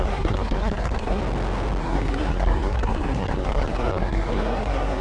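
Loud car engine running steadily, with a constant deep hum under a broad rushing noise.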